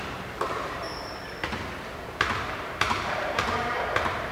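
Basketball being dribbled on a hardwood gym floor: a string of sharp bounces about every half second, each ringing on in the hall's echo, with a brief high squeak about half a second in.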